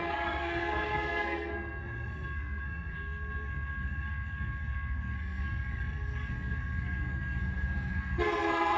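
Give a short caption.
A diesel freight locomotive's horn sounds the grade-crossing signal, long, long, short, long, over the steady ringing of the crossing-signal bells. After the last blast the train reaches the crossing and freight cars roll past with a rumble and clatter of wheels on rail joints.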